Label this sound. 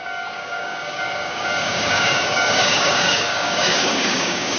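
passenger train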